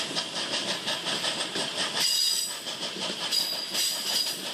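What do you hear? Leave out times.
Steam-hauled passenger train heard from an open car window: the steady rumble and clatter of the cars' wheels on the rails.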